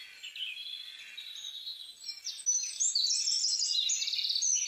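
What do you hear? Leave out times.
Birdsong: small birds chirping and singing almost without pause, with several fast, high trills.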